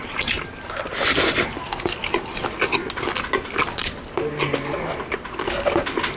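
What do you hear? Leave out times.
Two people chewing and biting into crispy fried food, deep-fried pork belly with crackling skin and fried chicken fillet, with many sharp, irregular crunches.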